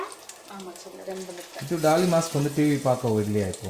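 Indistinct voices over a steady sizzle of oil frying in a pan. The voices start about a second in and are loudest from about halfway.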